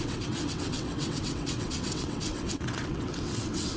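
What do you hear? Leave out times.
Fingers rubbing soft pastel into paper: faint, repeated dry scratchy strokes.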